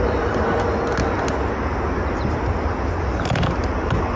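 Short knocks and taps of hands against a rooftop RV air conditioner's plastic shroud and base, over a steady outdoor background noise. There is a faint tap, then two knocks, then a louder quick cluster of knocks near the end.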